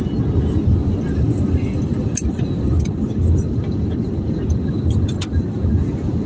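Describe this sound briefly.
Airliner cabin noise on descent with the flaps extended: a steady low rumble of engines and airflow, with a few faint clicks.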